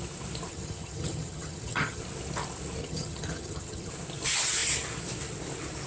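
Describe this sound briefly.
A metal strainer and steel cooking pot clinking as washed rice is tipped into simmering broth, over a steady hiss, with scattered light clicks.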